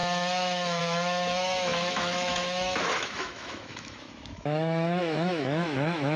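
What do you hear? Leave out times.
Chainsaws cutting wood.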